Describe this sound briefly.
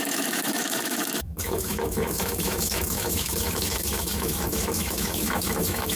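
Liquid stone sealer poured in a steady stream from a one-gallon plastic jug into an empty plastic storage tote, splashing as it fills the bottom.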